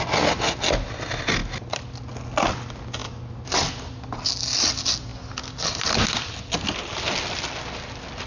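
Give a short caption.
Cardboard ripping and plastic sheeting crinkling as a cardboard mould panel is pulled off set polyurethane pour foam: irregular rustles and tears.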